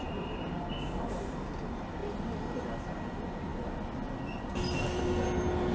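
Hiroshima streetcar running slowly over track switches, heard from the driver's cab: a steady low rumble that grows louder about four and a half seconds in, with a held tone and a single sharp clack near the end as the wheels cross the points.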